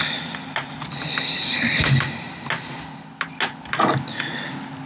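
A handful of small sharp clicks and light rustling as hands work a TRS cable's wire lead down into a hole of a solderless breadboard to seat it.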